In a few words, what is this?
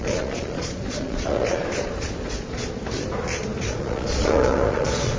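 ratchet wrench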